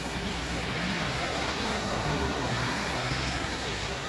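Steady city street traffic noise with the low, even hum of a nearby vehicle engine running.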